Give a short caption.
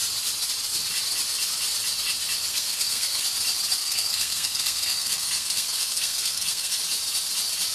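A steady high hiss, with a few faint knocks as a wooden rolling pin rolls out chapati dough on the counter.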